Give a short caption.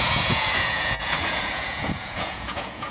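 JS-class 2-8-2 steam locomotive letting off steam.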